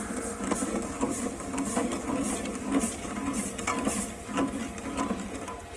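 Metal spoon stirring sugar into warm milk in a steel pot, scraping and swishing against the pot about twice a second. The strokes die away near the end.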